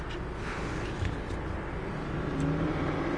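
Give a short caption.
Volkswagen Passat 2.0T's turbocharged four-cylinder engine idling steadily, with a few light knocks from hands on the trunk.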